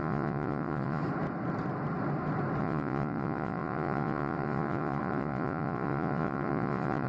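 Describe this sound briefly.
Jet airliner cabin noise in flight: the steady, even rush of the engines and airflow, heard from inside the cabin at a window seat over the wing.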